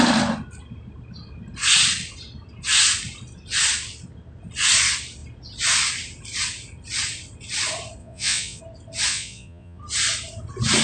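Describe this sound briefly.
A soft straw broom sweeping a paved street.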